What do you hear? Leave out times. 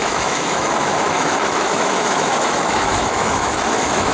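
Steady city street traffic noise, an even rushing hum that runs without a break.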